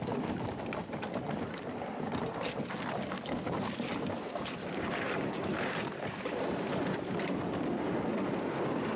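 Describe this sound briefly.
Plastic kayak hull dragging over creek gravel and through shallow running water, a loud steady scraping rush.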